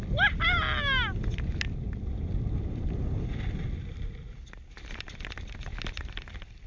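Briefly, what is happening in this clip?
Giant Full-E+ electric mountain bike descending a dirt and rock trail.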